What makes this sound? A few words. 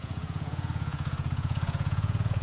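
motorcycle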